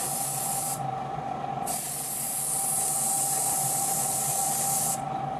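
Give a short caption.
Airbrush spraying Tamiya X-6 orange paint in short bursts, its hiss cutting in and out more than a dozen times over a steady machine hum.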